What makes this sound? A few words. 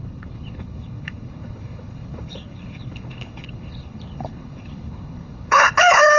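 rooster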